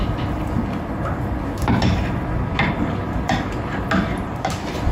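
Thin metal spatula clicking and scraping against a stainless steel frying pan while working under a stuck pancake: about five light clicks, a little under a second apart, starting about two seconds in.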